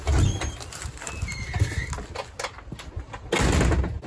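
Footsteps on interlocking plastic patio tiles, soft irregular thumps. Near the end comes one louder rushing, scuffing burst lasting about a third of a second.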